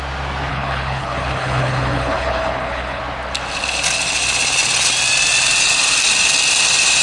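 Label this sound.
electric motor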